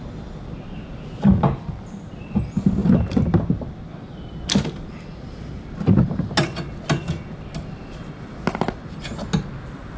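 A wrench clicking and knocking against metal while loosening a lawn mower engine's oil drain plug: irregular, separate knocks, the loudest about a second in.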